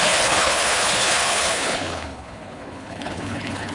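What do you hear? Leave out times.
A modified 4x4 pulling truck's engine at full throttle under the load of a pull.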